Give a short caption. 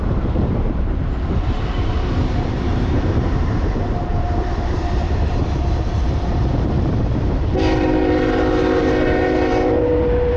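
Ferromex diesel freight locomotive's air horn sounding a show horn over a steady low rumble.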